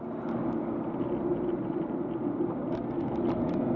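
Steady engine and road noise heard inside a moving car's cabin, swelling a little over the first second and then holding even.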